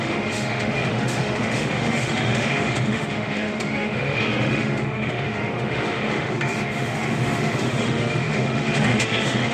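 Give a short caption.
Powered sheet rolling machine running steadily: its motor and gear drive hum with a constant mix of tones, with scattered clicks and clanks as a metal sheet is rolled between its rollers.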